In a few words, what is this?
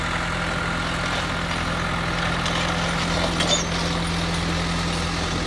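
bulldozer engine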